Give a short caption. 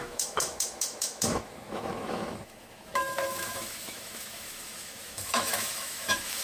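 A spoon clinking against a ceramic bowl as a sauce is stirred, including a quick run of taps.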